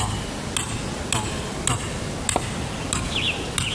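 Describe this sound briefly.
A 3 lb steel sledge striking a 12-inch steel tent stake again and again, driving it into hard, compacted dirt.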